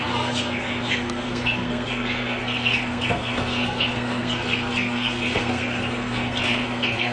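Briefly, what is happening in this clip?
A group of young chicks (pullets) peeping continuously.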